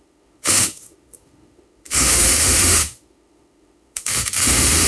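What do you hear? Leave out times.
Small brushed DC motor of a homemade pen-body drill running in about seven short bursts.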